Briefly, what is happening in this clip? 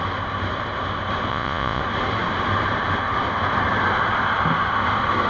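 Steady driving noise of a moving road vehicle.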